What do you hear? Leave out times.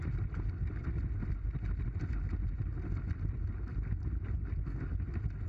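Steady low rumbling noise aboard a moving pedal boat: water churning and wind buffeting the camera, without a break.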